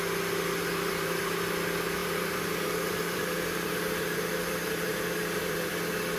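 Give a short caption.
Hardinge VMC-1000-II machining center's spindle running with a steady machine hum.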